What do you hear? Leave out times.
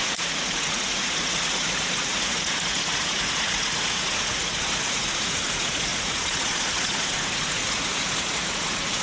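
Steady rush of water from a shallow river riffle running over rocks.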